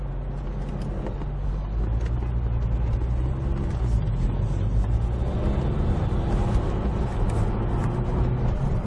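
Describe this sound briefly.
2009 Corvette ZR1's supercharged LS9 V8 driving the car on the road, heard from inside the cabin with tyre and road noise.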